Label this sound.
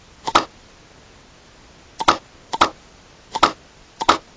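computer mouse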